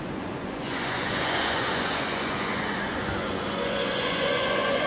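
Chiba New Town Railway 9100-series train's Toyo GTO-VVVF inverter and traction motors starting up as the train pulls out of the platform. A rush of noise comes in about a second in, then whining tones climb in pitch from about four seconds in as it accelerates.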